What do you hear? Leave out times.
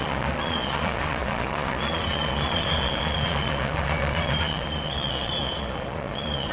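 Freight train of covered hopper cars rolling by on the track with a steady rumble and rattle.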